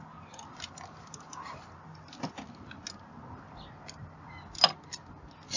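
Irregular small metallic clicks and clinks of a hand ratchet and its socket working a bolt loose by hand, with a louder click about four and a half seconds in.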